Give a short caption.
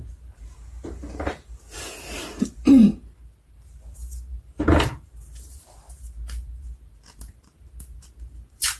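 Thin cardboard from a flattened drink box being handled and folded: scattered rustles and scrapes with a few sharp knocks.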